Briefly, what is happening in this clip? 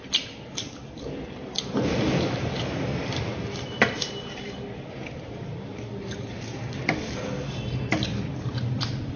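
Close-up eating sounds: chewing with many small mouth clicks, and fingers squishing rice and chicken curry against a steel plate.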